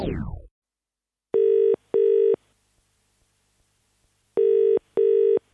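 British telephone ringing tone heard down the line: two double rings, about three seconds apart, before the call is answered.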